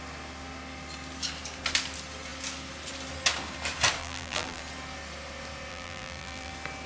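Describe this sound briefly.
Tracked hydraulic excavator's diesel engine running steadily as its bucket tears into a building's upper floor.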